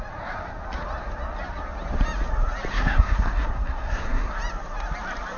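A large flock of snow geese calling, many overlapping honks at once in a continuous chorus, over a low steady rumble on the microphone.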